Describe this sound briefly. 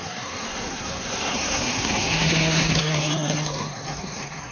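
A motor vehicle passing.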